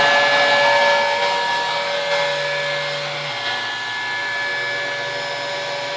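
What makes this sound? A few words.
CNC router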